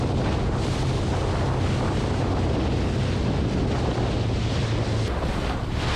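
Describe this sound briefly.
Wind buffeting the microphone over the rush of water and waves along a moving boat, with a steady low engine drone underneath.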